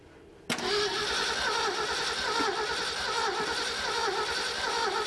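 An old vehicle's engine with a freshly rebuilt carburetor being cranked by its starter on the first start attempt: it starts suddenly under a second in, cranks steadily for about four and a half seconds and stops abruptly.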